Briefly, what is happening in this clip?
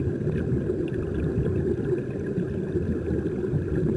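Steady, muffled underwater rumble picked up by a submerged camera on the sea bed, a low drone with faint gurgling and no breaks.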